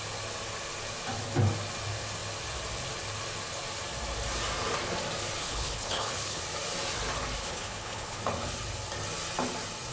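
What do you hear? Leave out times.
Chana dal and masala sizzling steadily in hot oil in an aluminium pot as the dal is roasted (bhuna) in the masala.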